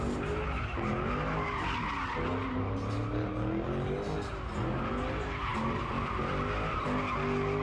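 Ford Mustang drifting in circles, its rear tyres spinning and squealing without a break while the engine revs rise and fall with the throttle.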